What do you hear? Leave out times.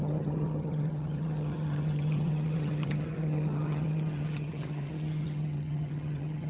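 Pickup truck engine idling.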